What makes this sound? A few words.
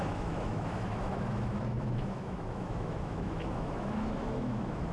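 boat engine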